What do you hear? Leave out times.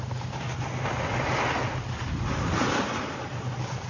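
Wind rushing over the microphone while skiing downhill.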